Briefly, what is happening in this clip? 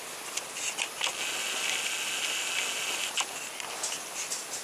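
Soft rustling and handling noise as pets move against the camera on a sofa: a few light clicks.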